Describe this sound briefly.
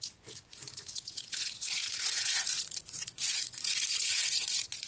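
Black tissue paper being unwrapped and handled, rustling and crinkling in long stretches with brief pauses.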